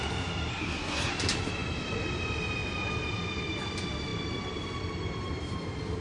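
Underground metro train with its electric drive whining in several tones that fall slowly in pitch as it slows, over a steady rumble of wheels on rail. There are a couple of brief clatters about half a second in.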